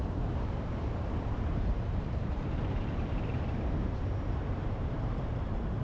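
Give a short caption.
City traffic and road noise from a car driving along a busy avenue: a steady rumble of engines and tyres.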